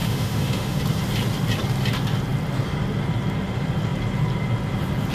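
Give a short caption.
Gas wok burner running with a steady low roar, with a few short scrapes of a metal spatula against the steel wok as it is stirred.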